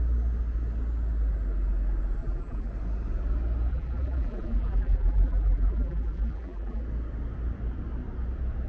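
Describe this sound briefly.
City street traffic passing steadily along a busy road.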